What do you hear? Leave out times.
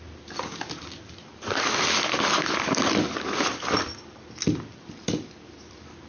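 Paper bouquet wrapping crinkling and rustling in three long stretches as items are pushed into it.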